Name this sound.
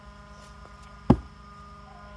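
axe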